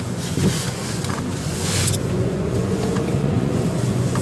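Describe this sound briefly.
Car running at low speed, heard from inside the cabin: a steady low engine and road rumble that slowly grows louder.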